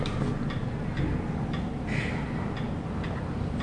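Near-quiet room tone with faint, light ticks at irregular intervals.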